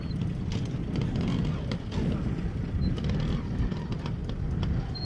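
Classic trial motorcycle engine running at low revs, rising and falling unevenly as it climbs over rocks, with scattered knocks.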